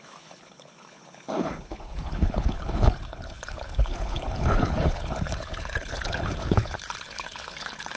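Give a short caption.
Water trickling from a small natural spring seep.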